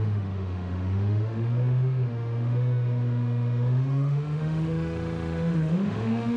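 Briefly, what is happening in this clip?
Toyota Mark II JZX100's turbocharged 1JZ-GTE VVT-i inline-six, with a muffler delete, running on a chassis dyno.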